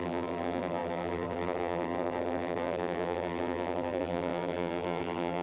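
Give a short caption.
Freight wagons of a Class 56-hauled train rolling past at speed in a continuous loud rush of wheel and rail noise.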